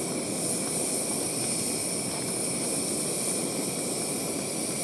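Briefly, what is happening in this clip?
A pan of chicken broth boiling hard over the heat: a steady rushing roar.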